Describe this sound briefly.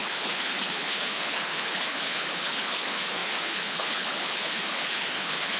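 Underground waterfall in a cave pouring into a pool: a steady, unbroken rush of falling water.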